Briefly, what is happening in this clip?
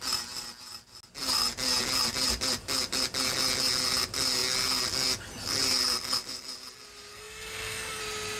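Rotary engraving drill with a burr grinding into an optical crystal glass block: a rapid run of short scratchy strokes as the bit is touched to the glass again and again.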